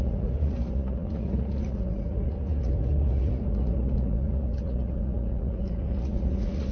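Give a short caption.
Car engine and road rumble heard from inside the cabin while parking.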